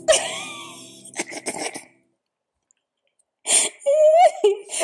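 A gong-like tone dies away, then a sudden loud cough-like vocal outburst breaks in about half a second in. After a short dead-silent gap, voices exclaim near the end.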